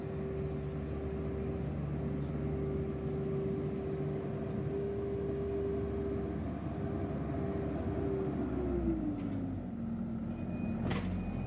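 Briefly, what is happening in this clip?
Hidromek HMK 102S Supra backhoe loader's diesel engine running steadily as the machine levels sand with its front bucket.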